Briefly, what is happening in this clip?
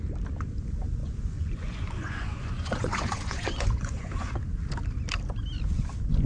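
Water sloshing against the hull of a small craft, with a steady low rumble and scattered short knocks and clicks.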